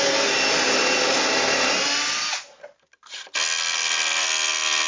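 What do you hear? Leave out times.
Power drill driving pocket-hole screws into Baltic birch plywood, in several separate runs.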